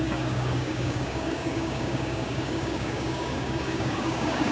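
Komatsu PC70 hydraulic excavator's diesel engine running steadily under digging work as the arm scoops and lifts a bucket of earth, with a faint steady whine over the engine hum and a single short knock right at the start.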